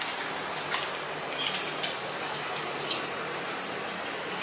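A few faint, light clicks and ticks from thin aluminium beer-can strips and a small metal pin being handled and fitted together, with a short cluster of clicks near the end.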